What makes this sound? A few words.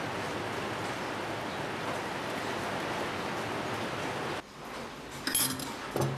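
spoon and mug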